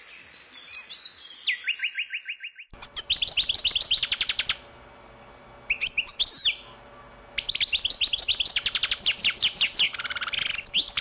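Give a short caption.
Small bird chirping and trilling in quick runs of high notes with short pauses.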